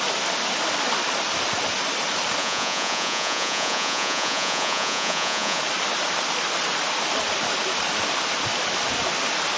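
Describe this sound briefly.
Sri Getuk waterfall and its river: a steady rush of falling and flowing water.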